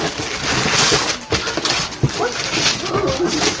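Rustling and light bumps from a cardboard toy box being handled and passed between hands, with soft children's voices murmuring in the second half.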